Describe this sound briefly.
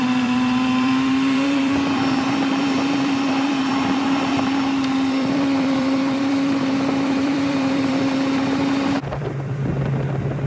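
Snowmobile engine running at speed under the rider.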